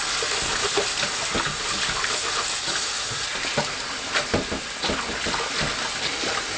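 Tap water streaming into a stainless steel bowl of water while hands swish and rub green onions in it, with irregular splashes over the steady running water.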